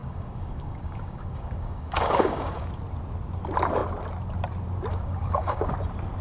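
A hooked bass splashing at the surface as it is brought to the bank: two loud splashes about one and a half and three and a half seconds in, then a few smaller ones, over a steady low background rumble.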